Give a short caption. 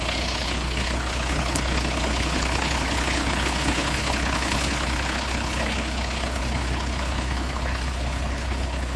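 A 1990 International medium-duty truck's diesel engine idling steadily with the hood tilted open, a constant low, even rumble.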